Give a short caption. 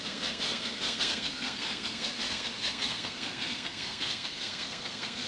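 Nilgiri Mountain Railway steam locomotive blowing off steam in a steady loud hiss.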